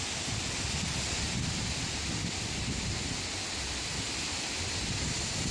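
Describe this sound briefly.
Steady rushing of a large waterfall.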